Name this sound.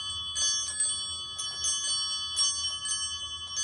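bell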